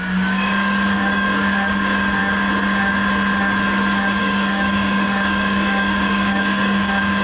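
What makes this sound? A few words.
CNC milling machine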